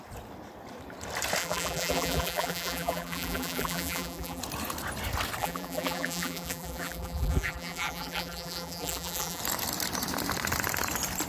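Dogs wading in the shallows of a pond, water splashing and sloshing around their legs in quick irregular splashes that start about one and a half seconds in.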